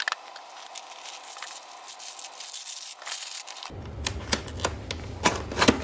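Corrugated cardboard mailer box being folded shut by hand: faint scraping and rustling of the flaps, with a few sharp cardboard ticks and clicks in the last couple of seconds as the flaps are pressed and tucked in.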